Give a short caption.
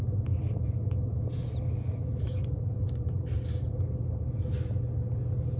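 Week-old French bulldog puppies suckling.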